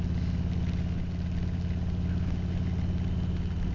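Harley-Davidson Road Glide's V-twin engine running steadily while the motorcycle cruises at an even speed, its pitch holding constant with no revving.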